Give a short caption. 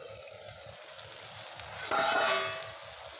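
Steel lid and steel ladle clanking and scraping against an iron kadhai as a chicken and potato curry is stirred.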